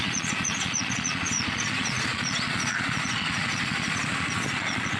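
A motor running steadily with a fast, even low putter, under many quick, high bird chirps repeating throughout.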